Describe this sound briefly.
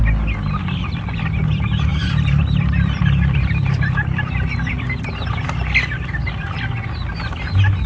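A flock of young gamefowl chickens calling continuously while feeding, a dense overlapping chatter of short, high chirping calls and clucks.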